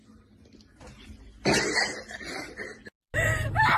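A rough, noisy sound lasting about a second and a half, then a sudden cut to a steady low engine hum inside a car cabin, over which a gull gives a loud rising squawk near the end.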